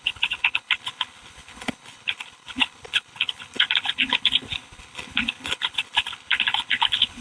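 Computer keyboard typing: faint key clicks in several short runs, with pauses between them.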